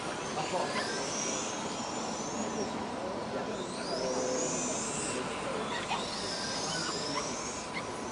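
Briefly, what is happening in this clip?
Electric 1/10-scale RC touring cars with 17.5-turn brushless motors racing on a tarmac circuit. Their motors whine in high-pitched sweeps that rise and fall as the cars accelerate and brake through the corners.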